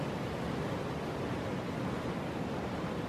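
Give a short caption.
Alsea Falls, a cascading waterfall pouring over rock ledges, giving a loud, steady rush of whitewater.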